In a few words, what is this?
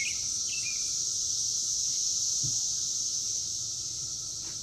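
insects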